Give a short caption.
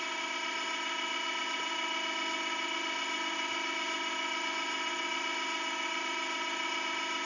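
Hydraulic power unit of a Schiavi HFBs 50-25 press brake, its electric motor and pump running unloaded with a steady whine made of several even tones that hold unchanged throughout.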